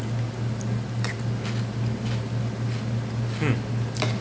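Steady low hum under a few faint clicks and crunches from a spoon in a cereal bowl and the chewing of crunchy Cap'n Crunch with Crunch Berries cereal.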